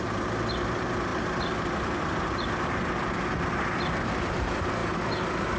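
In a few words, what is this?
ambient noise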